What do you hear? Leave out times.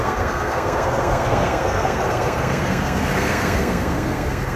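Outdoor ambience: a steady low rumble, with a fast, even, high-pitched trill of insects running over it.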